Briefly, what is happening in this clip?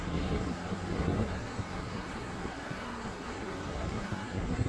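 Hammer blows on sheet-metal ductwork.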